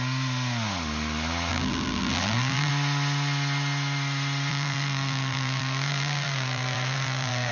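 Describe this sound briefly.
Stihl MS880 two-stroke chainsaw on a chainsaw mill, ripping a slab lengthwise through a wide willow log. The engine runs at high revs, its pitch dipping and recovering again and again, with a few steadier stretches.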